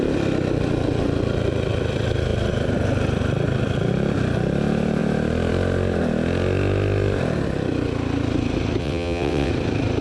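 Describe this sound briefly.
A minibike's small single-cylinder engine running hard at speed, its revs climbing and dropping several times, over steady wind and road noise.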